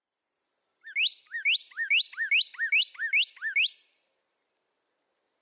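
Northern cardinal singing: a run of seven quick rising whistled notes, a little over two a second, each led in by a short dropping note. It starts about half a second in and lasts about three seconds.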